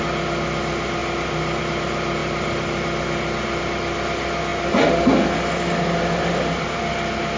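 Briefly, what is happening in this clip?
John Deere compact utility tractor's diesel engine running steadily.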